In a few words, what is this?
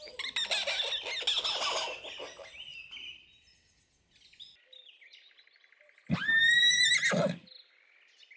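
horse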